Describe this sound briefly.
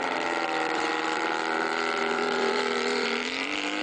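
Wallis autogyro's engine running at flight power overhead through an aerobatic display, its note rising and falling as the machine manoeuvres and passes.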